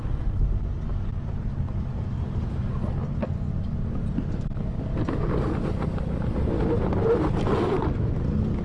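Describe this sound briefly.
3.0-litre V6 turbodiesel of a 2020 Jeep Wrangler EcoDiesel running at a steady low crawl over rock, with scattered clicks and crunches of the tyres on the stony trail.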